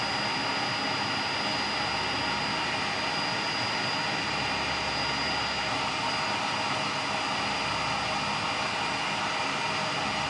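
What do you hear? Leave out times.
IKAWA Home hot-air coffee roaster running mid-roast: its fan blows steadily through the roast chamber, keeping the beans swirling, with a high whine on top.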